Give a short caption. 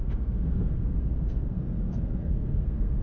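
Steady low rumble inside a Boeing 737-800 cockpit as the airliner rolls out and slows on a wet runway after landing.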